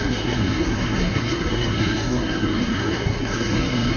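Car cabin noise while driving: a steady low rumble of tyres on the road and the engine.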